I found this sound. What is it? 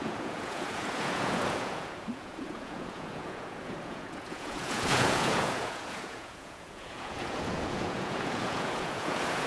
Soundscapes > Nature
Sea. Surf. Waves
Recorded that sound by myself with Recorder H1 Essential
Waves, Surf, Sea